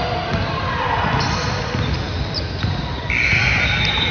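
A basketball bouncing on a gym floor amid the noise of a game in a large hall, with a few sharp knocks. A louder high-pitched sound, about a second long, starts just past three seconds in.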